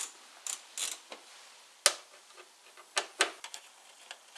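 Irregular sharp clicks and clacks of hand tools and a plastic engine trim cover being handled while its Allen screws are undone, the loudest about halfway through.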